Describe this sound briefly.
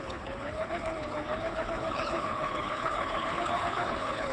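Electric drive motors and gearboxes of Traxxas TRX-6 RC scale trucks whining as they crawl through a shallow creek. The whine wavers gently in pitch with the throttle, over the rush of the wading water.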